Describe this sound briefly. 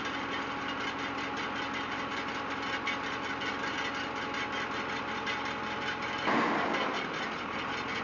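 Tractor engine running steadily while its hydraulics lower the loading table of a New Holland 1002 stack wagon.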